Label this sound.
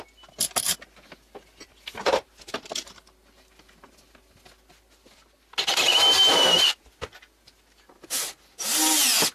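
drill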